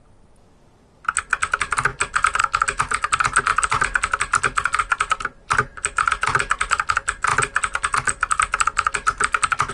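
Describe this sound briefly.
Fast typing on an AUKEY budget mechanical keyboard whose keys are not yet fitted with O-ring dampeners: a dense, noisy clatter of key clicks.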